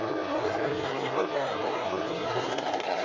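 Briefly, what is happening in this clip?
MotoGP racing motorcycle engine running with a steady, even pitch.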